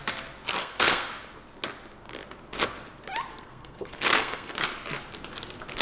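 Car-wrap vinyl film being lifted, stretched and pressed down by hand onto a car's bumper: a string of short crinkles and rustles of the film, irregularly spaced.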